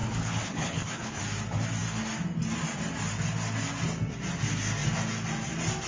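Hard pastel stick scratching back and forth across sanded UART pastel paper in quick strokes, with brief breaks about two and a half and four seconds in.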